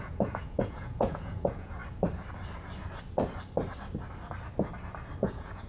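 Marker writing on a whiteboard: a run of short, irregular strokes and taps as the letters of a word are written.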